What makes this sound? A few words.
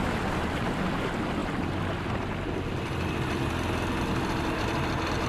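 outboard motor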